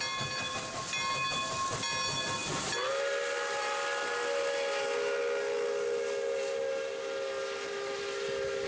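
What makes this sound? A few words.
steam whistle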